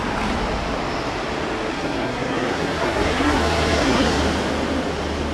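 Road traffic noise: a vehicle passing on the street, a low engine rumble and tyre noise that swell to a peak about three and a half seconds in and then fade.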